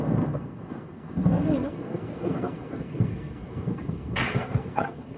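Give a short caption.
Stainless-steel utensils clattering as they are handled.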